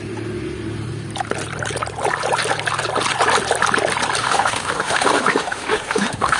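Water splashing and sloshing as a hand scrubs a plastic toy in a basin of foamy, muddy water. The sound gets louder after the first second and a half.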